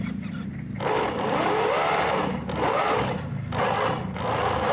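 An RC model boat's small electric drive running with a steady low hum. From about a second in, four louder rising-and-falling bursts come over it.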